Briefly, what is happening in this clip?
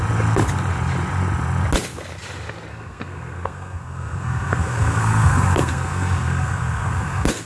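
Aerial firework shells bursting.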